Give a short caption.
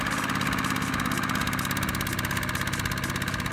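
Single-cylinder diesel engine of a two-wheel walking tractor running steadily under load as it tries to drag a trailer of rice sacks out of sticky mud.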